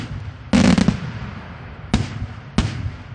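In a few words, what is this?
fireworks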